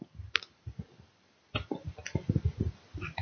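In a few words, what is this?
clicks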